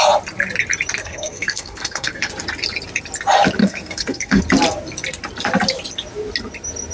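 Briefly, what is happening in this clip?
Muscovy duck dabbling its bill in a dish of water and chopped collard greens as it eats: a run of faint wet clicks, drips and slurps, with a few louder splashes.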